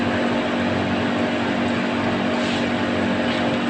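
Steady low mechanical hum of running room equipment, holding a few fixed tones without change.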